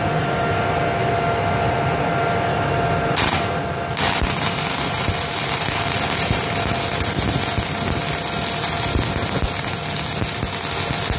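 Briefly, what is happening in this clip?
An IGBT inverter stick (MMA) welder runs at maximum amperage.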